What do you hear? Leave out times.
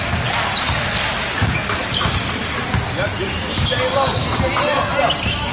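Basketball game in a gym: a basketball bouncing on the hardwood court, with sharp knocks throughout, sneaker squeaks, and the voices of players and spectators echoing in the large hall.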